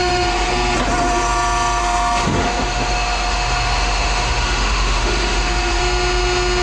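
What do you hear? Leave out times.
A machine running with a steady whine.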